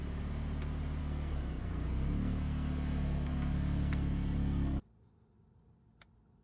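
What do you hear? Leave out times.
Audi S3 Sportback's 2.0-litre turbocharged four-cylinder engine and exhaust heard from outside the car as it drives by and accelerates, in several short clips cut together with changing engine pitch.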